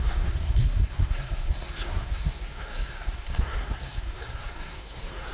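A small bird chirps short, high notes about twice a second. Under the chirps, louder low thumps and rumble come from someone walking along a dirt track.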